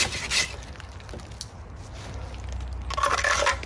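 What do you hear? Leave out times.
Curved pruning hand saw cutting through a thick woody vine in fast, even back-and-forth strokes.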